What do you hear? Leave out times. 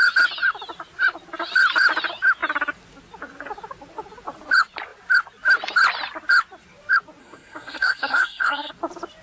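Northern pintail ducks calling: bursts of short, repeated whistle-like notes, broken now and then by louder, harsher calls that fall in pitch.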